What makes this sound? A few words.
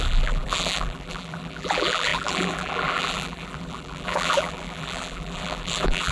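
boat handling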